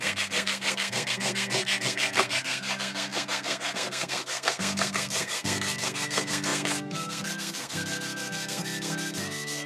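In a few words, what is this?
sandpaper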